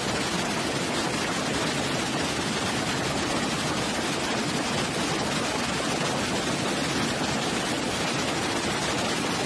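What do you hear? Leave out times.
Waterfall pouring into a pool: a steady, unbroken rush of falling water with no changes.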